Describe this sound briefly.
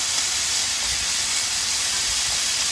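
Julienned burdock root and carrot sizzling steadily as they are stir-fried and tossed in a frying pan.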